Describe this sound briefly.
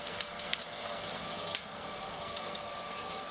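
Charcoal forge fire crackling with scattered sharp ticks at irregular times, over a faint steady whine from the hand-cranked forge blower.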